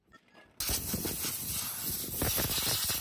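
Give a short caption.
Hissing high-pressure spray in three long bursts, each cutting off sharply, as when parts are blasted clean.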